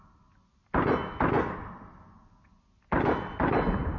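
Gunshots from a pistol fitted in a CAA carbine conversion kit, fired in quick strings. There are two shots about half a second apart about half a second in, and another quick string starting about two and a half seconds in, each shot sharp and fading fast.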